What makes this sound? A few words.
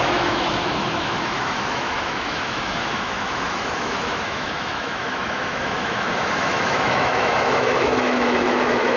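electric train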